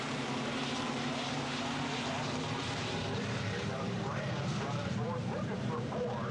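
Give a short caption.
A pack of dirt-track stock cars racing, their engines running hard together. Several engine notes overlap and rise and fall as the cars go into and out of the turns.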